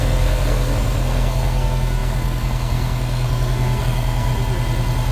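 Subaru WRX STI's turbocharged EJ257 flat-four idling steadily, heard up close in the open engine bay at the accessory belt drive with its new lightweight crank pulley fitted.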